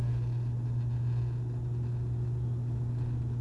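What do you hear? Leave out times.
Turboprop engines and propellers at takeoff power, heard from inside the passenger cabin: a loud, steady low drone through the takeoff roll and the climb after lift-off.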